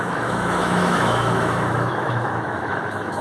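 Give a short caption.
Steady rushing noise of lit gas stove burners under cooking pots.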